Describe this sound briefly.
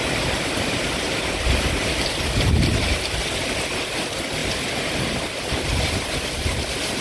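Strong, gusty thunderstorm wind rushing steadily through trees and palm fronds.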